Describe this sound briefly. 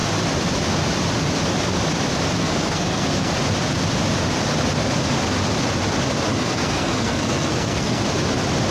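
Waterfall's white water cascading over large boulders: a steady, unbroken rush of water.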